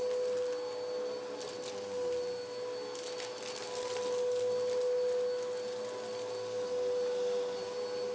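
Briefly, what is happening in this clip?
Helix Turbo bagless upright vacuum running on carpet, its motor a steady whine.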